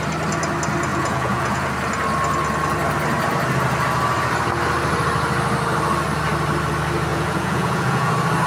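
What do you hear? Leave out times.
A 150 kW biogas generator's engine running steadily under a load of about 65–70 kVA, a low, even engine note that does not change.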